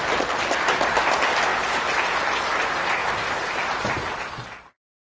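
Audience applauding. The applause fades out in the last second or so.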